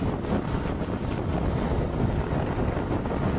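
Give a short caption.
Speedboat running at speed across open water: a steady engine drone mixed with the rush of hull and spray, and wind buffeting the microphone.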